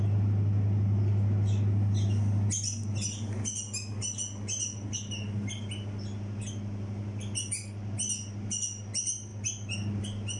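Young bulbul chicks giving rapid, high begging chirps in short runs as they are hand-fed. The chirps come briefly at the start, then again from about two and a half seconds in until near the end, over a steady low hum.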